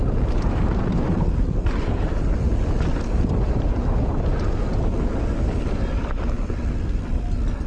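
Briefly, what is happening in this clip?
Wind buffeting the microphone and knobby mountain-bike tyres rolling fast over grass and dirt on a descent, a steady rushing noise with a few sharp knocks along the way.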